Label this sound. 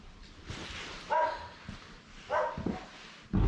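dog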